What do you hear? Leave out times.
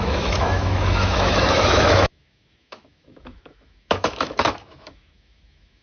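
Toy school bus running across a tiled floor.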